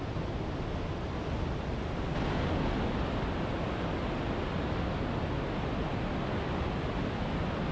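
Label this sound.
waterfall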